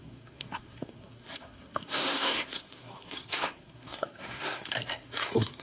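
Close-up sounds of someone eating fish noodle soup: chewing with scattered small clicks, and a couple of short hissing sounds near the middle.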